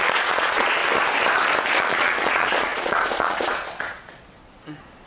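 Audience applauding, a dense patter of many hands clapping that stops about three and a half seconds in.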